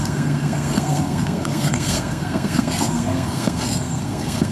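Large broad-bladed kitchen knife slicing raw beef on a wooden chopping board: soft rubbing strokes of the blade through the meat, with three sharp taps as the blade meets the board.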